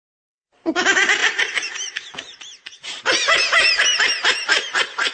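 High-pitched laughter in quick, squealing pulses, starting about half a second in, pausing briefly, then resuming faster and louder.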